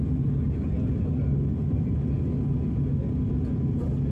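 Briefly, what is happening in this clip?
Steady, loud low rumble of an airliner cabin heard from a window seat, engine and airflow noise with a faint even hum. The aircraft is on its final approach to land.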